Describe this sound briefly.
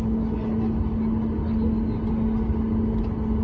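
Cabin noise inside a Boeing 737 MAX 8 taxiing, its CFM LEAP-1B engines at idle: a steady low drone with a constant hum.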